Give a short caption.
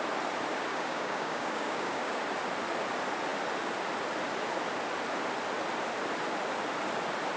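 Steady rush of a mountain stream's flowing water.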